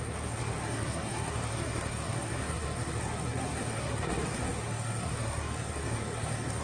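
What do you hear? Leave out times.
Hydraulic scrap-car baler's power unit running with a steady low drone.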